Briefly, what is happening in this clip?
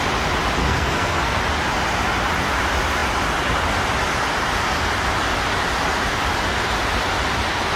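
Steady traffic noise from cars driving on a wet multi-lane highway, an even wash of tyre and engine noise with a low rumble underneath.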